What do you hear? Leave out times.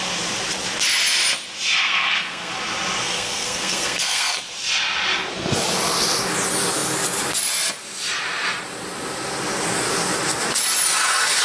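CNC plasma cutting torch piercing holes in a steel sheet.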